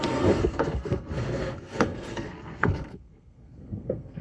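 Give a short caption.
Cardboard box and plastic packaging being opened and handled: rustling and scraping with small clicks.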